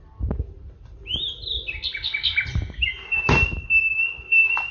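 Recorded birdsong played from a children's sound book's built-in sound chip: a quick run of chirps, then a steady held whistle. Sharp clicks of the sound button being pressed come at the start and about three and a half seconds in.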